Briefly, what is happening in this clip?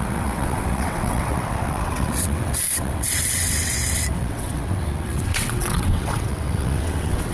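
An aerosol can sprays in about ten short hissing squirts, some in quick pairs.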